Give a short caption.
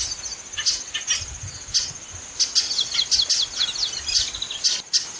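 Female chestnut-capped blackbird calling insistently.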